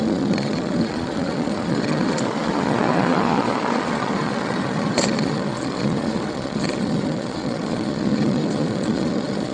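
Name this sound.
traffic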